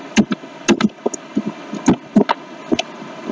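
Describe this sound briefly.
Irregular clicks of computer keys and mouse buttons being pressed, about fifteen short sharp clicks spaced unevenly.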